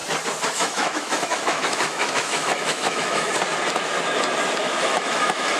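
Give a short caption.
LBSCR E4 0-6-2T steam tank locomotive B473 pulling away under steam.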